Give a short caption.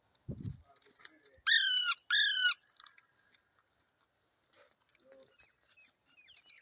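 Indian ringneck parakeets calling.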